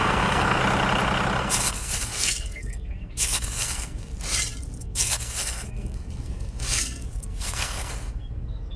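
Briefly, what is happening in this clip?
Tractor engine running with a steady low drone.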